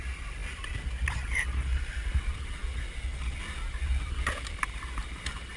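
Low steady rumble on the microphone, with a few faint clicks and light knocks of tools and parts being handled in a jet ski's engine bay.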